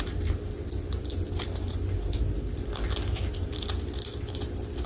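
Green-winged macaw nibbling a cheese cracker held in its foot: faint, irregular crunching clicks as its beak breaks off small pieces.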